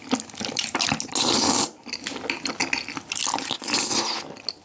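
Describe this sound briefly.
Close-miked wet eating sounds: chopsticks in saucy tteokbokki, chewing and lip smacks.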